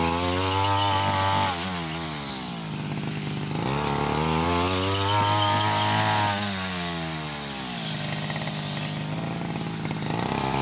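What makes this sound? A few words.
brush cutter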